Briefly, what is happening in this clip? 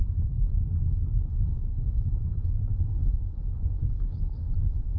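Steady low road and engine rumble of a car, heard from inside the cabin while driving.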